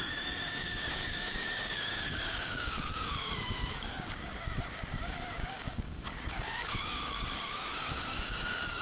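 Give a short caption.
Onboard sound of an RC off-road buggy driving, dominated by a high-pitched whine from its motor and drivetrain.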